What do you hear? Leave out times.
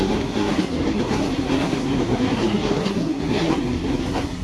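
Pakistan Railways Green Line Express passenger coaches rolling over a steel girder railway bridge. It is a loud, steady rumble with the clickety-clack of wheels passing over rail joints.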